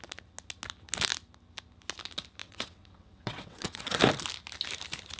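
Clear plastic packaging bags crinkling and cardboard box flaps rustling as accessories are handled and pulled from a box: irregular sharp crackles, with the loudest stretch about four seconds in.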